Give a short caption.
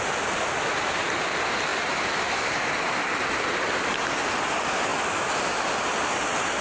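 Waterfall cascading over boulders: a steady, loud rush of falling water.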